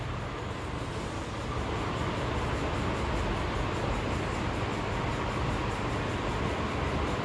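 Steady background noise with a low rumble, unchanging throughout, like the room tone of an office.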